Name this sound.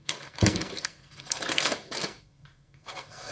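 parchment paper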